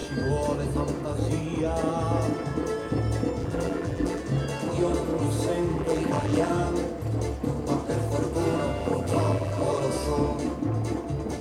Ascolto il tuo cuore, città. I listen to your heart, city. Several chapters **SCROLL DOWN FOR ALL RECORDINGS** - FlashMob al tempo del COVID19” Soundscape
Friday March 13 2020. Fixed position on an internal terrace at San Salvario district Turin, three days after emergency disposition due to the epidemic of COVID19.
Start at 6:18 p.m. end at 6:48 p.m. duration of recording 30'00''
13 March 2020, 06:18